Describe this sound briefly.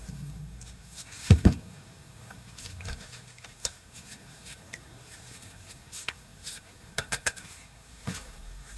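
Hard PVC pipe pieces and a plastic disc being handled and fitted together on a cloth-covered table: scattered light clicks and scrapes.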